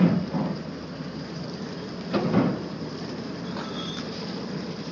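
Small car ferry's engine running steadily close by, mixed with rushing water and wind noise, with two brief louder sounds about a quarter of a second in and about two and a half seconds in.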